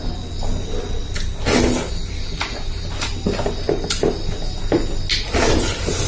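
Close-up eating sounds: fingers mixing rice and fish curry gravy on a plastic plate, with irregular soft wet clicks and smacks.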